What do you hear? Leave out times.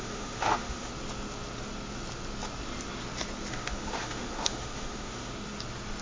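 Scattered soft clicks and crackles as hands fold and roll a soaked rice-paper wrapper around its fillings on a wooden cutting board, over a steady low hum.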